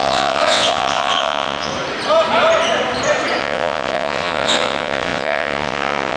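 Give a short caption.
Live basketball game sounds in a large gym: the ball dribbling on the hardwood floor, mixed with indistinct players' voices and calls.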